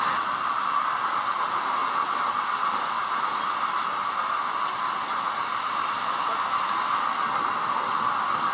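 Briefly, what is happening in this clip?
Steam tank locomotives letting off steam: a loud, steady hiss that shifts abruptly in level and tone a few times.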